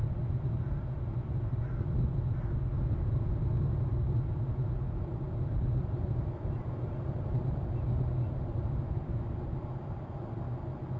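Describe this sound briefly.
Wind buffeting an outdoor microphone.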